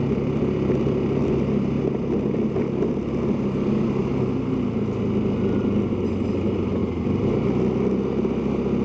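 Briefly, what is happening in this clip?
Motorcycle engine running under way, with road and wind noise.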